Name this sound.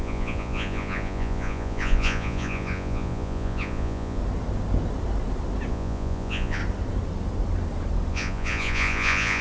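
crow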